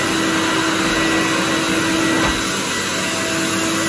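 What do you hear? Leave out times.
Numatic David cylinder vacuum cleaner running steadily, a motor hum with a held whine, while its floor tool is pushed over carpet. A few light knocks sound now and then.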